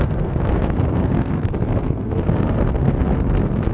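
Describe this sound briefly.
Heavy, steady wind rush on an action camera's microphone on a Kawasaki sport motorcycle at highway speed, with the bike's engine and road noise mixed in underneath.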